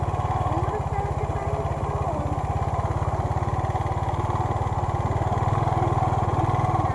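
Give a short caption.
Small dual-sport motorcycle engine running at a steady cruising speed while riding a rough dirt road, heard from the rider's position.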